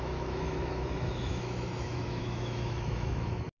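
A vehicle engine running steadily with a low hum, cutting off suddenly near the end.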